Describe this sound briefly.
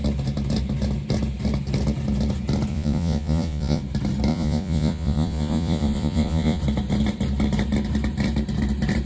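1986 Chevrolet square-body pickup's engine idling steadily and loud, with a deep, even note that holds without revving.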